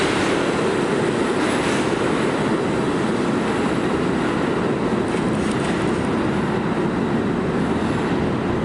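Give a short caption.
R32 subway train pulling out of a station, its motors and steel wheels running on the rails in a steady loud rumble.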